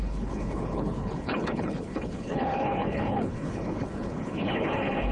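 A sheep bleating twice, each call under a second long and held at a steady pitch, over a low background murmur.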